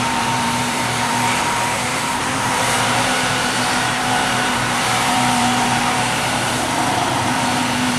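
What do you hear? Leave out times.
Grapple truck's diesel engine running at a steady speed to drive the loader's hydraulics, a constant low hum, with cars passing on the street.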